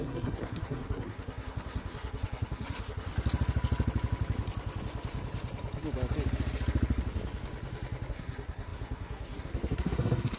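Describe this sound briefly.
Royal Enfield motorcycle's single-cylinder engine running at low road speed with a steady rapid beat.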